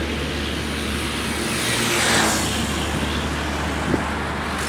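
Steady road and wind noise with a low engine hum from a road vehicle moving along a bridge, with a rush that swells and fades about halfway through.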